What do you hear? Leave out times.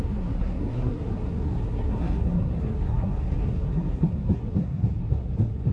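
Airbus A320 rolling out on the runway just after touchdown, heard in the cockpit: a loud, steady low rumble.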